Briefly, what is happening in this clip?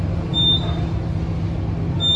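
Otis Gen2 traction elevator car descending, with a steady low hum of the ride.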